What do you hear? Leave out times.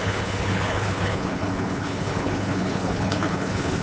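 A steady low mechanical hum under a constant noisy background.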